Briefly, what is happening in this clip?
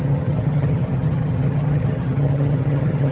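Steady road and engine noise inside a truck's cab while cruising at highway speed, a continuous low rumble.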